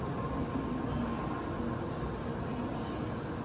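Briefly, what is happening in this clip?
Tokaido Shinkansen N700A train pulling into the station, with steady running noise and a high whine.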